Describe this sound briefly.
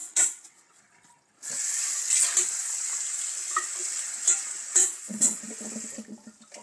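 Water running from a kitchen tap into a stainless steel vessel being rinsed in the sink, the flow stopping and starting several times, with light knocks of the metal now and then.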